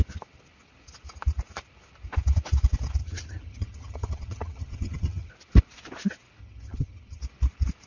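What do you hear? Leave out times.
Fabric scissors snipping through quilted fabric, faint, in irregular runs of quick snips with short pauses between them.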